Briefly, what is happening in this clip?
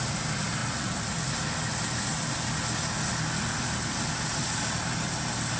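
Gleaner combine harvesting wheat.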